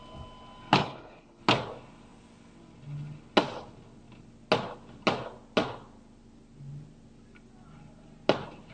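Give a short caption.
A series of sharp knocks or thuds at uneven intervals, about eight in all, picked up by a dash cam's microphone inside the car.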